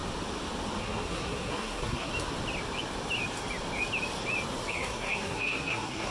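A small bird sings a quick run of short chirps, starting about two seconds in and stopping near the end, over a steady outdoor rush of wind and distant surf.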